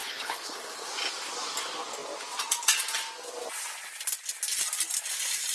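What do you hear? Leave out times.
Scattered metallic clanks and clicks as a steel plow mounting plate is handled and offered up to the underside of an ATV.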